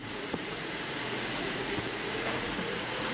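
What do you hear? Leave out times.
Lifted Jeep crawling slowly through a narrow mine tunnel: engine and tyres on rough ground give a steady running rumble with a wavering hum.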